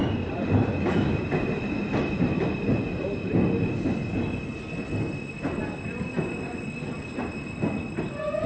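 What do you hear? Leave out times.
R160A-2 subway train pulling into the station and braking to a stop.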